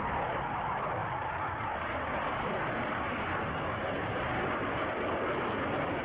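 Panavia Tornado ADV jet with its twin RB199 engines in afterburner as it flies past and climbs away: a steady, loud rushing jet noise.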